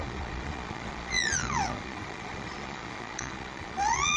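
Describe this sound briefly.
Alexandrine parakeet calling: a long string of short squawks and whistled calls, many sliding down in pitch.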